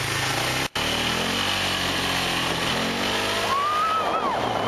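Quad bike (ATV) engine running as it drives along the trail, its note rising twice as it speeds up. The sound cuts out for an instant about a second in, and a brief high-pitched cry rises over the engine near the end.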